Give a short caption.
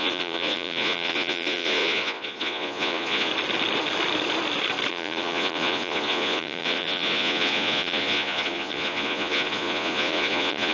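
Battery-powered Plarail toy train's small motor and gearbox whirring steadily, with a fast clatter of its wheels on plastic track, heard up close from a camera riding on the train.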